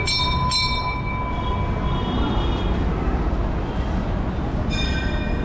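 Hanging temple bell struck by hand three times in quick succession, about half a second apart, each strike ringing on with bright overtones, then a single ringing strike near the end.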